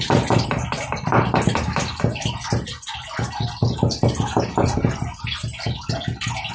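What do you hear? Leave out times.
A paintbrush dabbed rapidly against a wooden cutting board to stipple paint into a rough, rusty-looking texture: dense runs of soft taps in several spells with short pauses between.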